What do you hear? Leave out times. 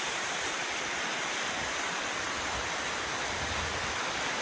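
Iguazú Falls: the muddy, high-flowing Iguazú River plunging over the brink of the falls, making a steady, unbroken rush of falling water.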